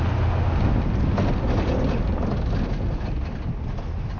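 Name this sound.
car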